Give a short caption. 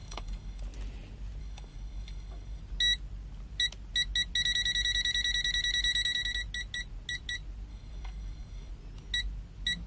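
NJTY T1 pocket multimeter's non-contact voltage (NCV) alarm beeping as the meter is held near a live cable. It sensing AC voltage without touching the wire.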